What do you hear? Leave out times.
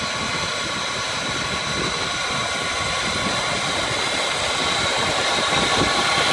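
An engine running steadily, with wind gusting on the microphone.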